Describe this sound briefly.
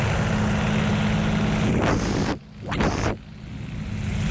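Curtiss P-40 Warhawk's V-12 piston engine and propeller running steadily in flight, heard inside the cockpit with airflow noise.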